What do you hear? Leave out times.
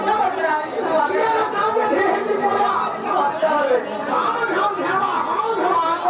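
Several people talking at once, voices overlapping with no drumming.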